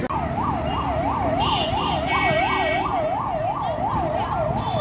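Emergency vehicle siren sounding a fast up-and-down yelp, about two and a half sweeps a second, starting a moment in over steady street noise. A brief higher tone sounds over it in the middle.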